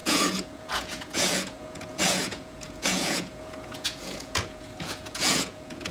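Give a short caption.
Stihl 2-in-1 chainsaw file rasping on the saw chain's cutters, stroke after stroke in groups of about three per tooth. Each push of the round file sharpens the cutter while the flat file takes down the raker (depth gauge) at the same time.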